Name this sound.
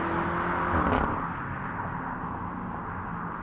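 car exhaust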